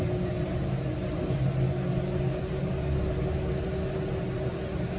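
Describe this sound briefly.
City transit bus driving, heard from inside the passenger cabin: a steady low rumble from the engine and drivetrain, with a faint steady whine over it.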